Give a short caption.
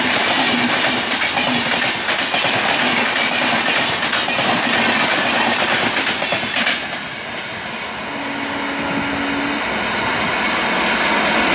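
Coaches of a passenger train (the East Coast Express) passing close at speed, wheels clattering rapidly over the rail joints.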